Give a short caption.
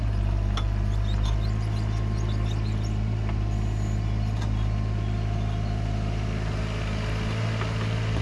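Yanmar SV17ex mini excavator's three-cylinder diesel engine running steadily under work.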